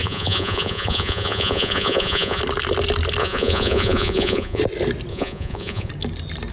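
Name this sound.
draining water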